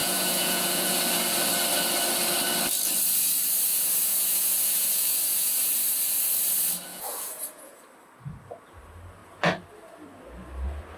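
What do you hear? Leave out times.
Workshop clatter of tools and wood knocked and scraped on a bench.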